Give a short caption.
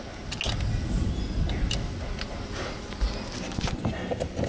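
Scattered clicks and small metallic knocks of a hand tool and loose parts as screws are undone beneath a car's steering column.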